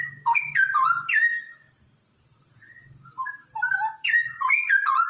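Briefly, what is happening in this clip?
Straw-headed bulbul (cucak rowo) singing: three loud bouts of quick, bubbling whistled notes that jump up and down in pitch, with short pauses between them.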